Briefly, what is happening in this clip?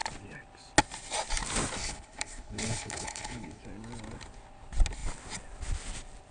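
Rustling and handling noises with two sharp clicks.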